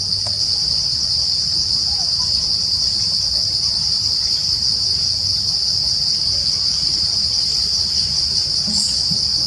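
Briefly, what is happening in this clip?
Insect chorus: a steady, unbroken high-pitched drone that runs on without a pause.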